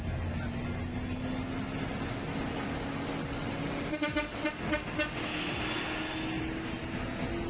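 Nissan Diesel tanker truck's engine running under way, a steady drone whose pitch climbs slowly as the truck gathers speed. A short pulsing, horn-like toot sounds a little over three and a half seconds in.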